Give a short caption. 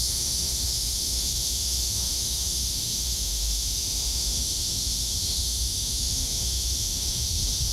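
A chorus of summer cicadas buzzing: one continuous high-pitched drone that holds steady throughout, with a low rumble underneath.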